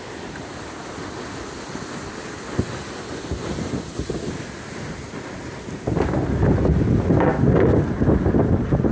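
Wind rushing over the microphone of a moving electric unicycle rider, turning into loud, irregular buffeting about five and a half seconds in.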